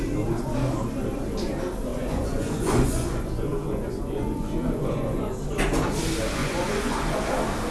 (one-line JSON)
{"title": "Alt-Urfahr, Linz, Österreich - golden pub", "date": "2015-01-02 20:52:00", "description": "golden pub, linz-urfahr", "latitude": "48.31", "longitude": "14.28", "altitude": "270", "timezone": "Europe/Vienna"}